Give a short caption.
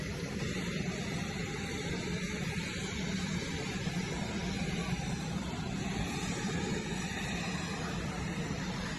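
Steady aircraft engine drone with a low hum underneath, holding at one level throughout.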